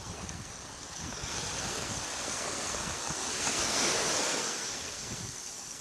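Surf breaking and washing up a beach, swelling to a peak about three and a half seconds in and then falling away, with wind buffeting the microphone.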